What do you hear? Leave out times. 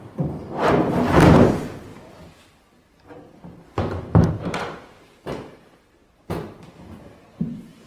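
Hard plastic Hardcase drum case being handled and rummaged in: a series of knocks and thuds as its lid and shell are moved.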